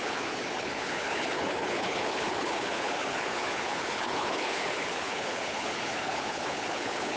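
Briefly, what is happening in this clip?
Small waves breaking and washing up a sandy beach: a steady hiss of surf that swells with each breaking wave.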